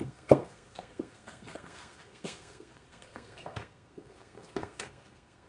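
Scattered light knocks and scrapes of model buildings on their display bases being slid and set down on a tabletop, with one sharper knock about half a second in.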